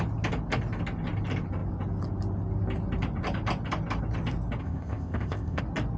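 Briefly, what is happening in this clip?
Hens pecking.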